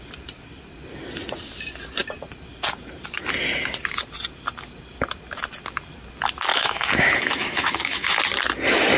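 Small plastic zip-top bags of beads crinkling and rustling as they are slid around a tabletop, with scattered small clicks. The crinkling gets louder about two-thirds of the way in.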